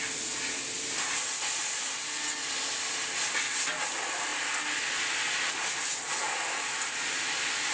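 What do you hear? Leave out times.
6 kW fiber laser cutting head cutting 6 mm stainless steel sheet: a steady loud hiss of assist gas blowing through the nozzle and kerf, with a faint steady tone underneath and brief swells now and then.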